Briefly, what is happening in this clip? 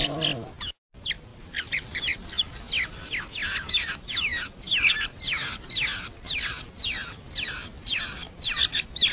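Sooty-headed bulbul nestlings giving begging calls.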